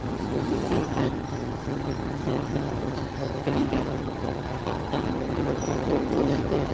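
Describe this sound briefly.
Gakunan Railway electric train pulling away.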